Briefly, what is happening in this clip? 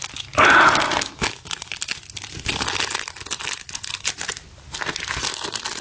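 Clear plastic packaging bags crinkling and rustling as they are handled.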